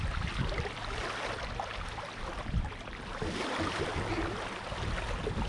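Choppy waves splashing and slapping against a sailing canoe's hull, with irregular low thumps and wind rumbling on the microphone.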